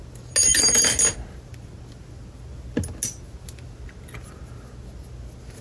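Metal lockpicking tools clinking: a jangle lasting under a second about half a second in, then two light clicks around three seconds in.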